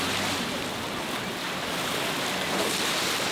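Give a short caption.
Waves and surf churning in rough inlet water, with wind buffeting the microphone and a low boat-engine hum underneath.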